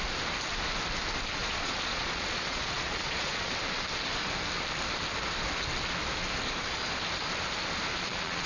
Sec., Yuanshan Rd., Datong Township - Small village
Rainy Day, Thunderstorm, Small village, Traffic Sound, At the roadside
Sony PCM D50+ Soundman OKM II
Datong Township, Yilan County, Taiwan